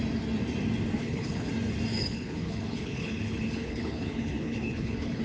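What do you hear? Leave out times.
Double-stack intermodal freight cars rolling steadily past with a loud, continuous wheel-on-rail rumble.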